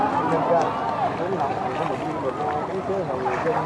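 Chatter of several people's voices, with no single clear speaker.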